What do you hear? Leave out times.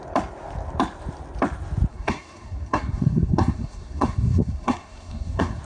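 Hatchet chopping into a fallen tree.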